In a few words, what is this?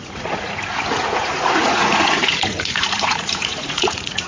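water splashing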